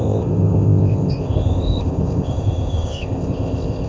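Three thin, high whistled bird calls: a short one at the start, a rising one midway and a longer falling one near the end. Under them is a steady low rumble.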